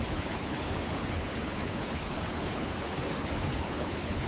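Steady rush of whitewater from Upset Rapid on the Colorado River, with wind noise on the microphone.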